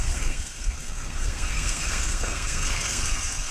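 Wind buffeting the microphone in a steady low rumble, over the faint whirr of a spinning reel being wound in while a hooked crucian carp is played on a bent rod.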